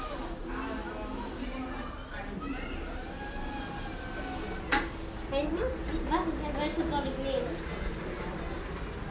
refrath, siebenmorgen, schuhgeschäft, schuhputzmaschine
nachmittags in schuhgeschäft - kind an schuhputzmaschine
soundmap nrw - social ambiences - sound in public spaces - in & outdoor nearfield recordings